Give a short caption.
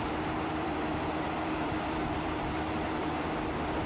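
Steady mechanical hum of a cruise ship's machinery on the open deck, a constant rushing noise with a low droning tone.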